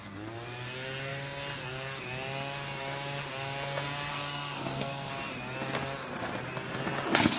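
A small petrol engine running steadily, its pitch wavering a little, like a power tool or yard machine working somewhere in the neighbourhood. Near the end a skateboard clatters on the concrete.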